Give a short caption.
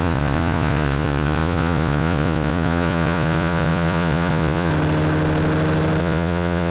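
Rotax 532 rotary-valve two-stroke twin running on a test stand, turning a 60-inch three-blade propeller through its 2.58:1 gearbox.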